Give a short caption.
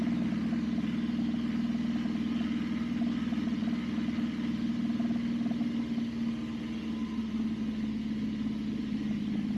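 Scheibe SF-25C Falke motor glider's engine and propeller running steadily in cruise flight, heard from inside the cockpit as a loud, even drone.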